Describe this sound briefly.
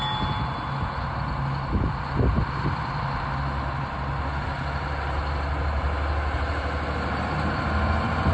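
Diesel switcher locomotive's engine running under load as it pulls a narrow-gauge passenger train past, growing louder as it draws close.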